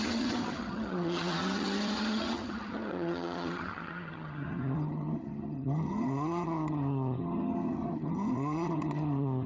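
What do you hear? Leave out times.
Mitsubishi Lancer Evolution IX's turbocharged four-cylinder being revved again and again, each rev rising and falling in pitch.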